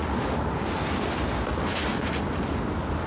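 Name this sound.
ambience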